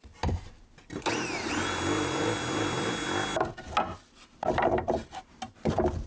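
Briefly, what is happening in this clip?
Power-tool work on pine.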